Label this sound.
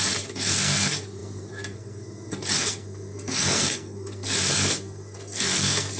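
sewing machine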